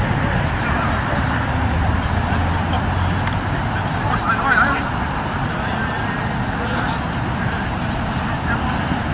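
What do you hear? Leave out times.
Steady low outdoor rumble and hiss.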